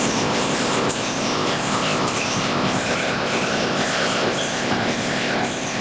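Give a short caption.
An air pump running steadily, blowing air through a hose into a vinyl inflatable as it fills, with surf washing on the shore.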